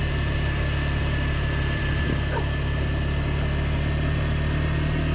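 Small motorbike engine running steadily at low speed, about 7 to 8 miles an hour, with no change in pitch or loudness.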